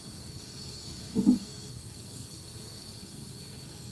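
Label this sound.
ABS pump motor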